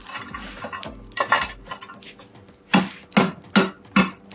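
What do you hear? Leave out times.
Metal scoop scraping through lumps of burning charcoal and knocking against them and the steel tray of a long kebab grill while spreading the coals: scraping.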